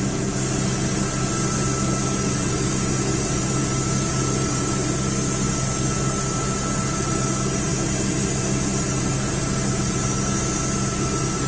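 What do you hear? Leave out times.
Westland Wasp helicopter's Rolls-Royce Nimbus turboshaft engine and rotors running steadily, heard from inside the cabin: a constant low drone under a high steady turbine whine.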